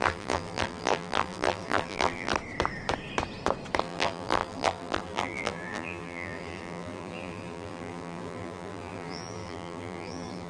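Footsteps, about three a second, growing fainter over about five seconds until they die away. After that a faint outdoor background with a few thin bird chirps, cut off suddenly near the end.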